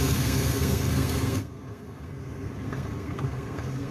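Beaten egg sizzling in a hot oiled wok as it is poured over sliced bitter melon, over a steady low hum. About one and a half seconds in, the sizzle drops off abruptly and then builds back softer, with a few light taps.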